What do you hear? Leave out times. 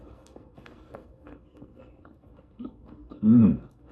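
A person chewing a mouthful of burger close to the microphone: many faint, wet mouth clicks throughout.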